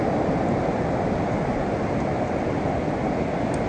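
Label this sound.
surf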